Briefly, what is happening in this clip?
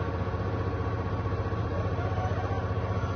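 Long-tail boat engine running.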